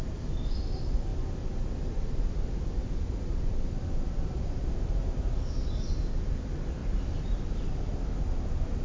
Kidricevo, Slovenia - disused factory resonance
this factory building is slowly being dismantled, but in the meantime a performance group is rehearsing a new theater piece in it. this however is recorded from far, far (hundreds of meters) down one passageway, in the heart of the building, with sounds of the rehearsal, the rest of the factory complex, and the world outside resonating in the air.
Kidričevo, Slovenia, 18 June 2012